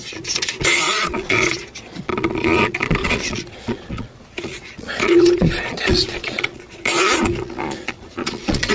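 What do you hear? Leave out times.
A heavy-duty cable tie being worked and pulled tight around the hanging metal housing of a 10-inch inline duct fan: a series of short zipping and clattering handling noises, with a low hum that comes and goes.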